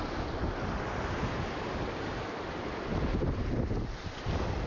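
Sea surf washing and breaking over rocks, with wind buffeting the microphone as a low rumble.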